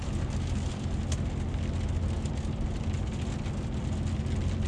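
Steady in-cab sound of a DAF truck on the move: the diesel engine drones low and even under a constant hiss of tyres on a snow-covered road.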